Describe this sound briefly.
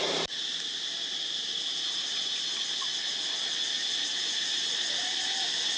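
Insects in the forest droning steadily at a high pitch.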